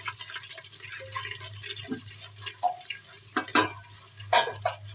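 Ground spices frying in oil in an aluminium pressure cooker, crackling as a spoon stirs them. A few louder scrapes of the spoon against the pot come about two, three, three and a half and four and a half seconds in.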